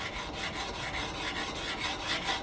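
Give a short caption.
Diamond sharpening plate, on its finer side, rubbed back and forth by hand across the steel bevel of a hewing hatchet, honing the edge after a burr has been raised: a continuous scraping rasp.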